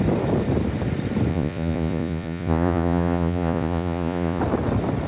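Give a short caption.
HIAB truck crane working hydraulically as the boom folds up.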